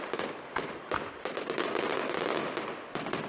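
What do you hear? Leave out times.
Aerial firework shells bursting into crackling stars: a sharp bang.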